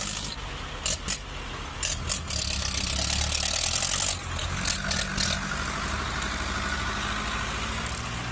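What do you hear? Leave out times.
Ford farm tractor's four-cylinder diesel engine running under load through a loud exhaust, pushing soil and dragging a disc plough. The engine pitch rises and falls several times as the revs change.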